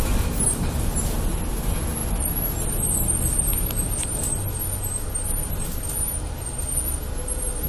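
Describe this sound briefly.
Steady low rumble of a moving bus heard from inside the cabin: engine and road noise.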